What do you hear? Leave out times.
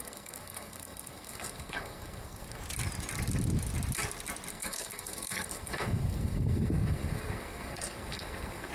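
Intermittent metallic clicks and rattles from a bicycle drivetrain being worked on: a Shimano Deore rear derailleur being adjusted with a hex key, with the chain and cassette.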